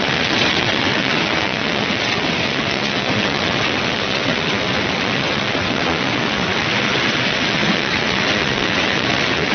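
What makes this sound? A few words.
pebbles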